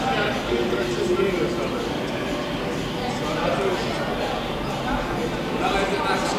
The sound of a BBQ party my neighbors had last summer. Recorded from my bedroom window.
Recorded with Zoom H2 internal mics.